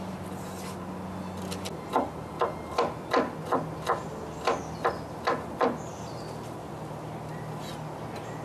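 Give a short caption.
Chef's knife chopping green onion and garlic on a wooden cutting board.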